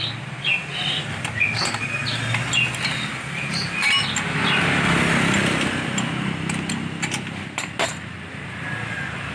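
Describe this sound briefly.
Metal hand tools clicking and clinking on a Yamaha Mio's CVT clutch as the clutch-bell nut is worked loose with a socket wrench and clutch holder. A steady motor hum runs behind, with scattered short high chirps.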